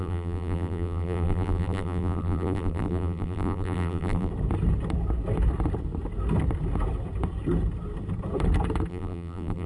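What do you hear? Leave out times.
Gusty wind rumbling on the camera's microphone, with choppy water splashing against a boat's hull in irregular slaps.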